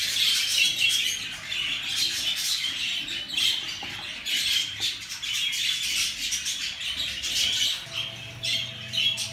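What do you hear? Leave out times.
Budgerigars chattering: a continuous, dense warble of chirps and squawks, without a break.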